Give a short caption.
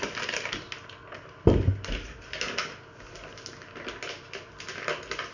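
Kitchen handling noises.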